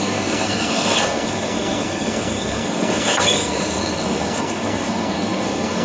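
Steady background hum with faint high squeaks, and a short sharp scrape about three seconds in, as a soldering iron tip and metal tweezers work a small diode onto a circuit board.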